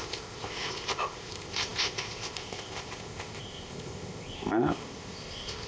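Footsteps crunching in dry leaf litter, with one short, loud vocal call about four and a half seconds in.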